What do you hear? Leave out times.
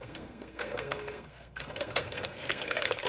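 Epson EcoTank ET-8550 printer's paper-feed mechanism working, with irregular clicks and short bursts of whirring as it tries and fails to feed the film: the printer's paper jam fault.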